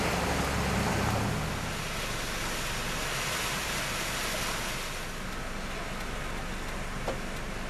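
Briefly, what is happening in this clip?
Cars driving through a flooded street.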